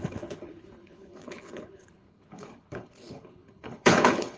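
A chicken pecking rice grains off a concrete floor: a scatter of short sharp taps of its beak. Near the end comes a loud, brief burst of noise.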